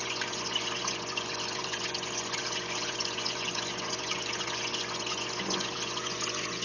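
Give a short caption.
Aquarium water trickling steadily, with a steady low hum underneath.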